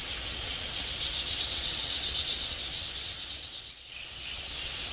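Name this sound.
insects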